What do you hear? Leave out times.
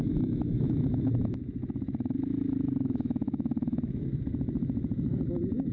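KTM off-road dirt bike engine running loud under changing throttle while riding a dirt trail, heard from the rider's seat.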